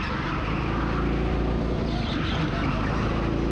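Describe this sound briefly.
Go-kart engine running hard, its pitch rising and falling as the kart accelerates and slows through the corners.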